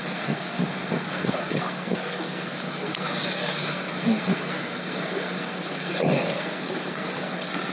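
Shallow creek running over a riffle: a steady rush of water, with a few light knocks from hands handling a small trout.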